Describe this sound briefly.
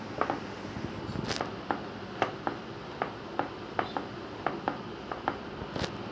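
Rolling pin working thin roti dough on a steel plate.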